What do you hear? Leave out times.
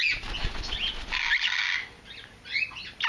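Ten-week-old African grey parrot chattering: a string of short squeaky chirps and quick rising and falling whistles, with raspy hissing calls in between.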